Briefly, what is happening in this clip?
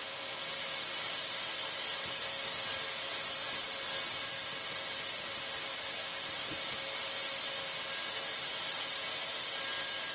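Dust-extraction vacuum running steadily, drawing air through the hose of a hand sanding block during dry sanding of primer, with an even high-pitched whine over a hiss.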